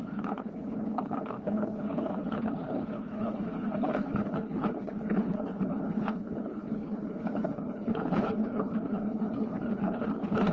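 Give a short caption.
Steady rolling rumble of a bicycle ride heard from the bike itself.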